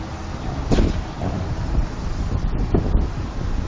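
Wind rumbling over the microphone on a swaying slingshot ride capsule, with a couple of short knocks or sounds about one second and three seconds in.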